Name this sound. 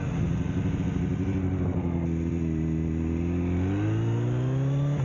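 motorcycle engine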